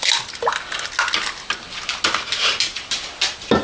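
Eggs being cracked against a glass measuring cup and opened into it: a string of short, sharp taps and clicks, the loudest near the end.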